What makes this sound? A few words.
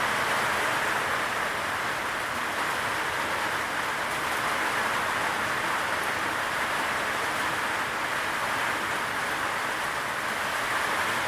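rain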